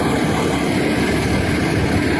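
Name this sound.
fire engine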